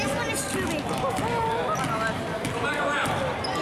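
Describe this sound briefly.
A basketball being dribbled and bouncing on a hardwood gym floor, with overlapping shouts and chatter from players and spectators echoing in the gym.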